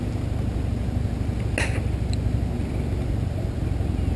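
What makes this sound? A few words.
ambience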